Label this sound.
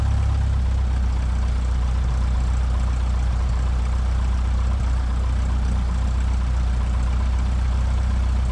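aircraft engine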